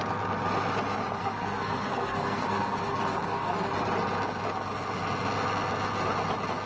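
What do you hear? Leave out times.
Motorised meat grinder running steadily with a constant hum, its auger crushing pieces of calabash (bottle gourd) into mush. The sound starts suddenly as the machine is switched on.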